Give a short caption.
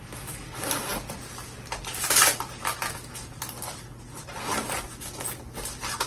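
A fabric backpack being packed by hand.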